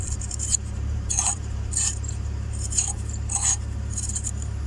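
Light metallic clinks and scrapes, five or six spread over the few seconds, as a small splined steel gear is worked into the bearing of a HAMM 311 roller's crown-and-pinion housing. Under them runs a steady low hum.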